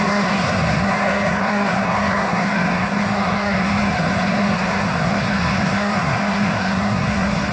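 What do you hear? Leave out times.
Claas Lexion 770 combine harvester running at work while cutting, a steady low drone with fainter high whines from the machinery. It fades gradually as the combine moves away.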